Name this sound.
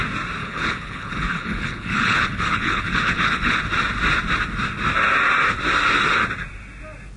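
fire hose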